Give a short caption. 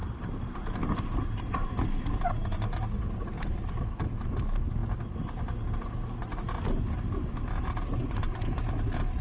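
Wind rushing over the microphone of a camera mounted on a moving bicycle, with a steady low rumble from the tyres on the pavement and frequent small rattles and knocks from the bike.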